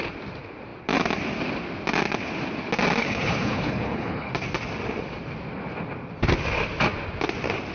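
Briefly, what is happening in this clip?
A professional aerial fireworks display: shells going off in rapid succession, many sharp bangs over a continuous rumble and crackle of bursts.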